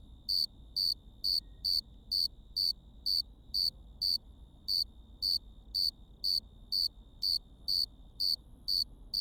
Lomas del Madrono, Lomas del Campestre, Gto., Mexico - Grillos cercanos en el cerro gordo.
Close to some crickets at Cerro Gordo in Leon, Guanajuato. Mexico.
I made this recording on April 18th, 2019, at 9:19 p.m.
I used a Tascam DR-05X with its built-in microphones and a Tascam WS-11 windshield.
Original Recording:
Type: Stereo
Cerca de algunos grillos en el Cerro Gordo en León, Guanajuato. México.
Esta grabación la hice el 18 de abril 2019 a las 21:19 horas.
Guanajuato, México